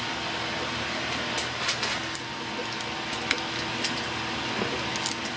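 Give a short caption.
Roasted sesame seeds being shaken out of their container onto a bowl of cold noodles.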